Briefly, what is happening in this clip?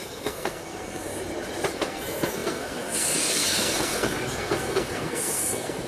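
NJ Transit locomotive-hauled commuter train passing close by.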